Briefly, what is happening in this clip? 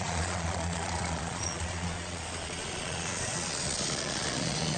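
OO gauge model trains running on the layout, a Class 47 diesel model among them: a steady electric motor hum with wheel noise on the track.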